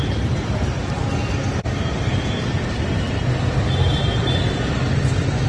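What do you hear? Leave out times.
Outdoor city street ambience: a steady traffic rumble, with short high chirps now and then.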